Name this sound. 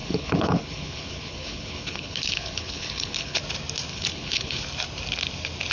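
soap wrapper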